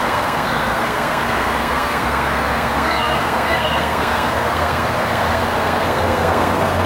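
Steady low rumble of distant engines, growing a little louder in the second half, with a few faint, short high chirps about halfway through.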